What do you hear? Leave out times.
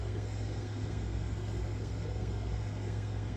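Steady low hum of room tone.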